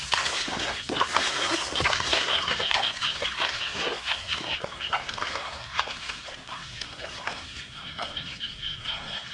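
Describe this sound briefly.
Bare feet splashing and squelching step by step through a shallow, muddy water channel, over a steady high-pitched chorus of calling animals.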